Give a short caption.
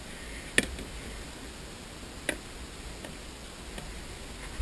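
Hands handling a catfish in a landing net aboard a kayak.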